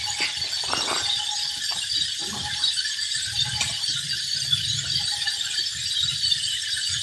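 A steady, high-pitched buzzing chorus of forest insects, with a few short, faint whistled notes over it.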